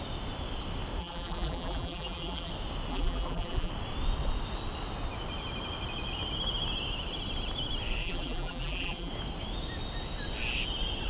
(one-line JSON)
{"title": "Hawaiian Islands, USA - Seep soundscape ...", "date": "2012-03-18 16:29:00", "description": "Seep ... Sand Island ... Midway Atoll ... grey very windy day ... birds calling ... laysan duck ... laysan albatross calls and bill clapperings ... canaries ... red-tailed tropic bird ... open lavalier mics ...", "latitude": "28.21", "longitude": "-177.37", "altitude": "13", "timezone": "Pacific/Midway"}